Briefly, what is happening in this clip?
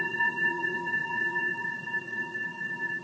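A meditation bell, struck just before, ringing on.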